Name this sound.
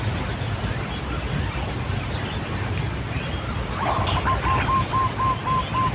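chicken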